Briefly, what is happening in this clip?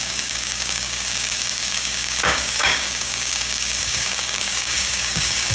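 Sliced onions, bell peppers and spinach sizzling in a hot skillet, a steady frying hiss.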